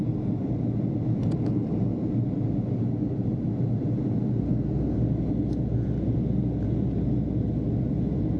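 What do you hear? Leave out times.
Steady jet engine and rushing-air noise inside a Boeing airliner's passenger cabin during the climb after takeoff.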